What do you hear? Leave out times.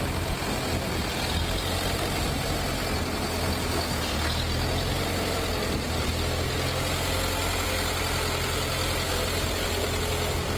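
1960 International B275 tractor's four-cylinder diesel engine idling steadily.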